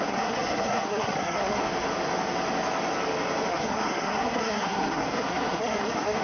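JIB 21106 drum sander running empty: its motor spinning the sanding drum on the high-speed belt setting while the feed conveyor belt turns, a steady, quiet hum with a few steady tones.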